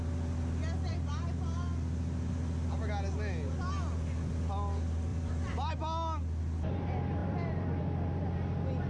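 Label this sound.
train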